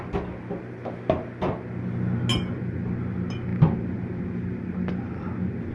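Silver-plate tableware clinking as pieces are picked up and set down: about nine irregular sharp clinks, the loudest about two and a half seconds in, over a steady low hum.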